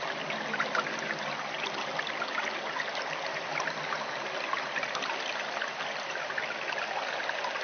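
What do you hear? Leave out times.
Forest stream flowing.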